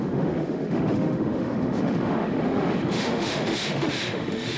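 Roller coaster train running on its track with heavy wind buffeting the phone's microphone. From about three seconds in, a quick run of sharp scraping rasps cuts through the rumble.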